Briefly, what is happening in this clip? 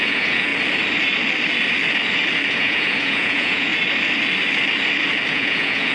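A Philippine National Railways train running on the rails: a loud, steady rush of wheel and track noise with no break.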